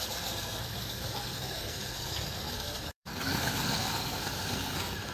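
Steady mechanical running noise of a motor, with a low hum under it, cut off for an instant about two and a half seconds in before running on.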